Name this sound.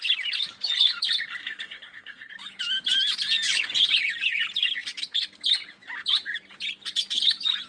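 budgerigar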